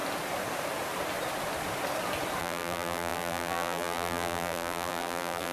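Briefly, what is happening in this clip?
Steady rush of running water.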